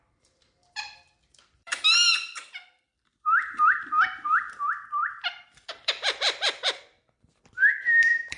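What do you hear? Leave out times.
Indian ringneck parakeets chattering and calling in short bursts with brief pauses between. The bursts are fast runs of squeaky chirps, a few rows of evenly repeated whistled notes, and some calls that slide in pitch.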